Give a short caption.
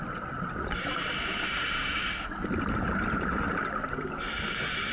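Scuba breathing through a regulator underwater.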